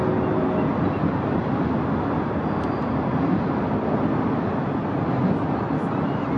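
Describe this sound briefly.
Steady roar of city traffic heard from high above the streets.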